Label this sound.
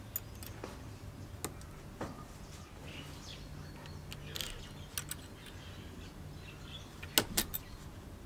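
metal parts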